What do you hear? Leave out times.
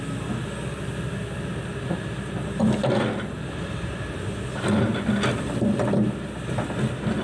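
Kobelco SK200 hydraulic excavator running steadily while it works, with repeated sharp clunks and knocks as its bucket and tracks shift limestone rocks.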